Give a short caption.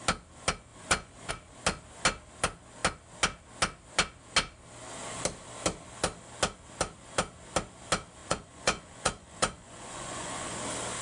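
Heavy hammer forging hot bronze on a steel anvil.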